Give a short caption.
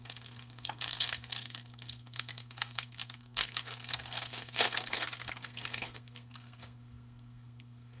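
Foil wrappers of Panini Prizm basketball card packs crinkling and crackling as the packs are handled, in bursts of louder rustling.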